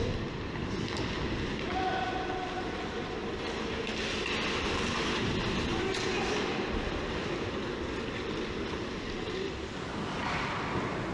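Ice hockey rink sound during play: a steady rumbling arena noise with skates scraping the ice, broken by a few sharp clacks of sticks and puck.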